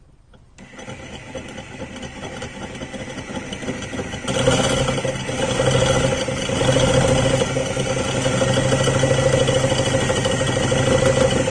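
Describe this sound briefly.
Electric drill turning a masonry bit through a hard ceramic toilet-cistern lid, pushed slowly.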